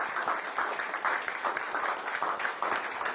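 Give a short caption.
A crowd applauding.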